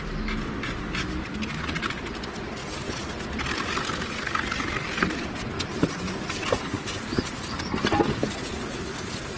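A solvent-soaked rag scrubbing over the primed steel spare-wheel well panel to degrease it, an irregular rubbing and scuffing sound. Small ticks and a few sharper knocks come as the panel is handled and shifted on the wooden bench, more of them in the second half.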